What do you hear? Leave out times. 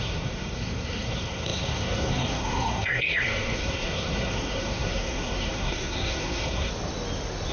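Outdoor summer ambience.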